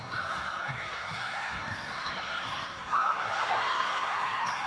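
Indoor volleyball rally on a hardwood gym floor: sneakers squeaking in short pitched squeals, with the thuds of ball contacts and footfalls. Crowd voices run under it and grow louder about three seconds in.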